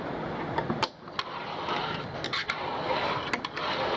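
Fingerboard wheels rolling over a wooden Blackriver fingerboard ramp, with several sharp clicks as the board is popped and lands on the wood.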